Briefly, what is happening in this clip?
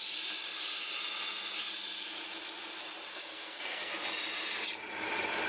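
Small belt sander running with a steady motor hum, grinding a bevel on a 5160 leaf-spring steel cleaver blank.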